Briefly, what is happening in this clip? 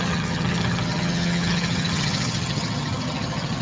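Ford mega mud truck's 388 stroker V8 running as the truck drives.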